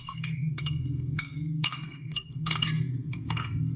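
Metal spoon clinking and scraping against a bowl as a chopped vegetable and bean salad is tossed, about three sharp irregular clinks a second over a steady low hum.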